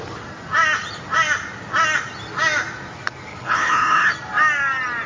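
A crow cawing: four short caws about half a second apart, then two longer drawn-out caws. A single sharp click sounds about three seconds in.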